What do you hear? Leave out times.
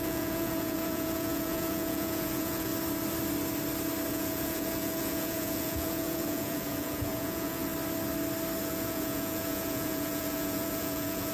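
Fini Plus 20 15 kW rotary screw air compressor running steadily on a test start after a control-unit replacement.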